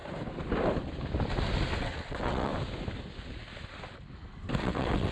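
Skis scraping and swishing over snow on a downhill run, the hiss swelling and fading several times, with wind rushing over the microphone.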